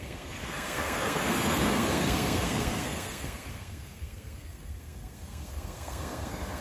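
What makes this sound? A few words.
traffic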